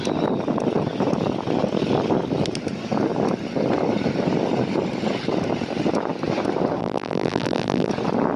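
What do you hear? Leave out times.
Steady rushing noise of wind on the microphone mixed with street traffic, heard while riding a bicycle along a city road.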